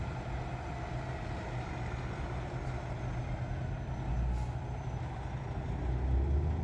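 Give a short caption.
Big diesel trucks rumbling steadily as they roll past in a convoy.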